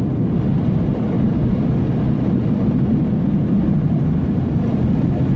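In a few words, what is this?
air blower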